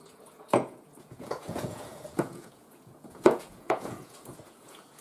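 Metal forks and spoons clinking and scraping against glass bowls and dishes while eating: several sharp clinks with quieter scrapes between them, the loudest about three and a half seconds in.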